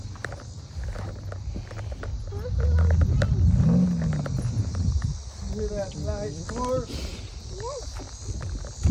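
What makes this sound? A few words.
child voice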